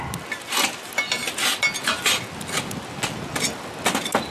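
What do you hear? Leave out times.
Metal tongs clinking and scraping against charcoal briquettes and metal pans as the coals are arranged under a cast-iron Dutch oven, with knocks from a metal charcoal chimney being handled. The clicks and knocks are scattered and irregular, with a couple of brief metallic rings.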